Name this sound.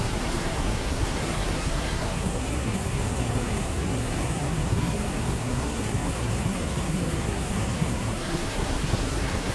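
pink noise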